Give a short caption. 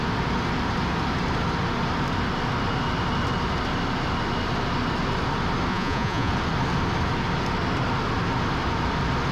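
Cabin noise of a 1997 VW Passat B5 with the 1.9 TDI four-cylinder turbodiesel at high speed on a top-speed run: a steady mix of engine drone, wind and tyre noise with a few held tones.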